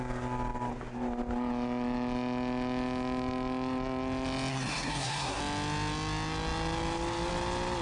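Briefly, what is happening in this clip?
Exhaust of a de-catted, stage 2 tuned BMW F80 M3 twin-turbo inline-six while driving: a steady, loud engine note that climbs and sags slowly with speed and jumps abruptly in pitch several times at gear changes.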